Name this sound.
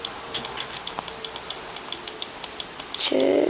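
computer mouse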